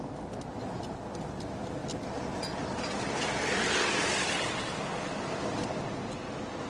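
Steady road and engine noise of a moving vehicle. It swells louder for about a second around three and a half to four and a half seconds in.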